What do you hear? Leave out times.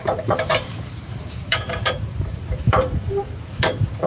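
Metal hand tool clinking and tapping against the bolts and steel of an excavator's track chain guard as it is worked on: irregular, sharp metallic clicks, some ringing briefly.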